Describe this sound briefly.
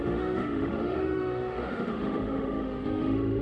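Kawasaki KMX 125 single-cylinder two-stroke dirt-bike engine under way on a trail, revving up and easing off several times so that its pitch rises and falls. It runs cleanly on a substitute Yamaha RS100 CDI, which the rider judges to be working fine.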